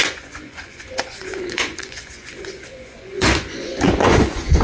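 Handling noise: a few sharp plastic clicks from a phone's back cover and casing at the start and a single click about two seconds in. Near the end come louder knocks and rustling as the cardboard shipping box and the phones inside it are moved.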